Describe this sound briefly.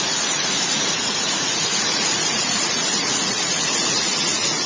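Steady rushing of a waterfall swollen by a thunderstorm downpour. It is heavier.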